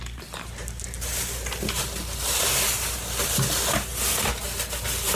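Handling noise: a rustling hiss through the middle as packaged craft sticks and the filming phone are moved about, with a few soft knocks, the last near the end.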